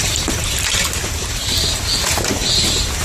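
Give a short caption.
Pieces of wet fish being set down on a steel tray, giving a few knocks and clinks of metal.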